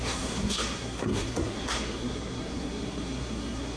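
Steady low hum with a few light clicks and taps, spread through the first two seconds.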